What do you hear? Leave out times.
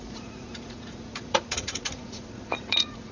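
Metal-on-metal clicks and clinks of a spanner working the hydraulic line fittings on a truck's power steering box.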